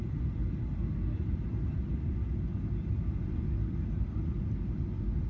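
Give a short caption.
Steady, loud low rumble of a jet airliner's cabin in flight, the engine and airflow noise heard from a window seat over the wing.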